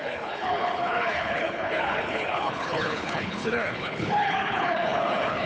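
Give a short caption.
Basketball bouncing on a hardwood gym floor, under near-constant shouting and calling voices, with the echo of a large gym.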